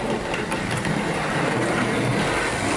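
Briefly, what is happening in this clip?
Heljan OO-gauge Class 14 model diesel locomotive running on the layout track.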